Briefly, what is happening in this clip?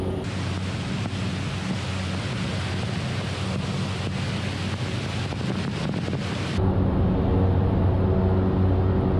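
Cessna 208 Caravan's turboprop engine and propeller at takeoff power, heard from inside the cockpit.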